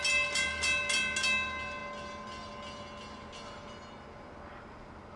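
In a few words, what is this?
crossing bell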